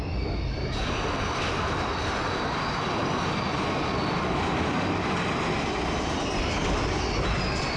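Mine-train roller coaster cars running along the steel track, a steady loud rattle and rumble with wheels squealing; the hiss brightens about a second in.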